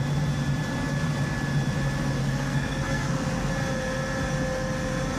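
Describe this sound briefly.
Small Kubota tractor running under load and driving a front-mounted snow blower, heard from inside the cab. It is a steady drone with a constant high whine, and its pitch rises briefly a couple of times.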